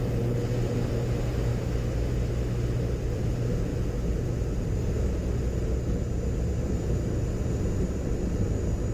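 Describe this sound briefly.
ATR 72-500 turboprop's two Pratt & Whitney PW127 engines and six-blade propellers at takeoff power, heard from inside the cockpit as a loud, steady low propeller drone with engine and airflow noise over it through the takeoff roll and liftoff.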